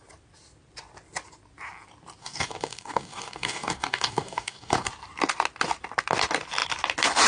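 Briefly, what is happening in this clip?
Cardboard-and-plastic cable packaging handled and opened by hand: crackling, crinkling and tearing as the box flap is pried open.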